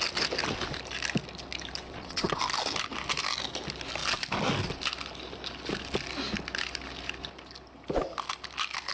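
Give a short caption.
Close-up crunching of crisp fuchka (pani puri) shells being cracked open and bitten, with chewing, in dense irregular bursts.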